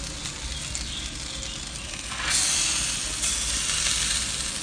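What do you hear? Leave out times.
Meat roasting on rotisserie skewers over wood embers and charcoal, sizzling with an even hiss and scattered crackles.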